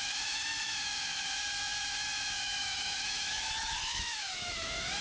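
Cinelog35 cinewhoop's brushless motors and ducted propellers whining steadily in low flight. The pitch swings up and down in the last two seconds as the throttle changes.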